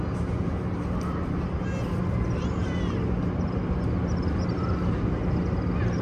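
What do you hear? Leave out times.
Ambience of a very large congregation holding still in silent prayer, with soft murmuring, a steady low hum and birds chirping now and then.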